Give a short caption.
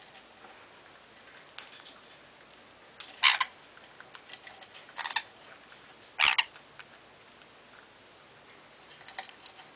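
Sun conures clambering over and playing with hanging toys: scattered small clicks and taps of beaks and feet on wood, rope and plastic, with a few short, louder sounds.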